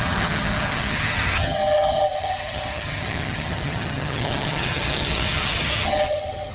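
Steam locomotive hissing loudly as steam blows from low at its front, with two short two-note blasts of its steam whistle, about two seconds in and about six seconds in.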